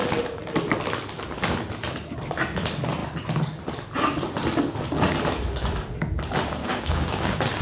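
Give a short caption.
Popcorn being chewed and crunched close to the microphone: a dense, irregular run of small clicks.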